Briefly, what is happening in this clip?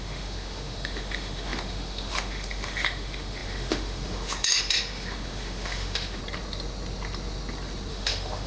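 Chewing a bite of breaded boneless chicken wing, with scattered small clicks of a metal fork. A low steady hum and hiss underneath grows gradually louder.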